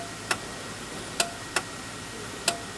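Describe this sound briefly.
A series of sharp, irregular clicks that come faster and faster.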